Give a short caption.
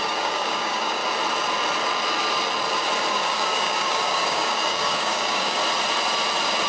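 Gas torch flame hissing steadily into a ceramic melting dish while it melts silver grains, with a faint whistling tone in the hiss.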